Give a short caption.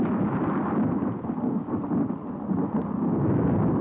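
Steady rumble of a car driving at night, engine and road noise as heard from inside.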